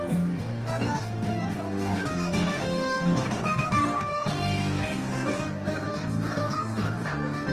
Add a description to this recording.
A walk along the Republic square. Since the revolution, people go out on evening and talk to each other’s. During this time, children play with the fountains, or play with strange blue light small boomerang. Euphoria is especially palpable. Happiness is everywhere, it's a pleasure.